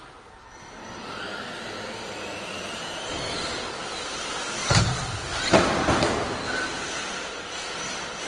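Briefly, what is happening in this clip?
HPI Firestorm 10T Flux radio-controlled stadium truck driving hard, its brushless electric motor whining up and down in pitch over tyre noise.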